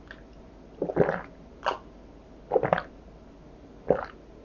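Close-miked gulping as a person drinks an iced drink from a glass mug: four loud swallows, roughly a second apart.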